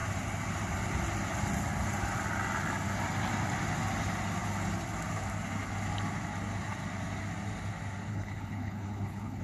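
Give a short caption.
John Deere S790 combine harvester running while harvesting wheat.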